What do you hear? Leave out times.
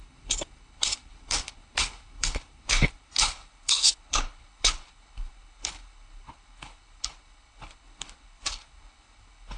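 LEGO Technic plastic pieces clicking as they are snapped together by hand, with pins pressed into beams and a panel.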